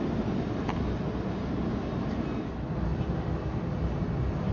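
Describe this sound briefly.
Steady running rumble of a moving Amtrak passenger train, heard from inside the coach.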